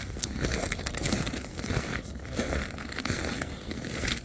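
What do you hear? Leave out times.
Footsteps crunching in packed snow at a walking pace, each step a short gritty crunch.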